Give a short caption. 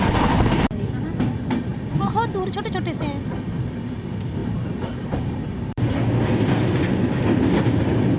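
Passenger train running at speed, heard from inside a carriage: a loud, continuous rumble with wheels clacking over the rails.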